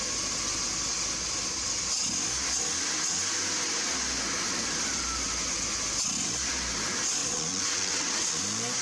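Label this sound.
car engine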